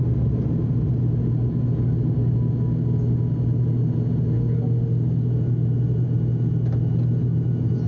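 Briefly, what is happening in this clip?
Turboprop airliner's engine and six-bladed propeller at takeoff power, a loud steady low drone heard from inside the cabin through the takeoff run, liftoff and initial climb.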